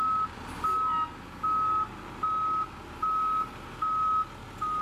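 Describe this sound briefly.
Detroit Diesel 6-71 twin-turbo two-stroke inline-six of a tandem-axle truck running as the truck is driven.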